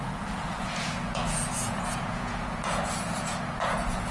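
Marker pen writing on a whiteboard: scratchy strokes with a sharper tap of the tip about one and a half, three and four seconds in.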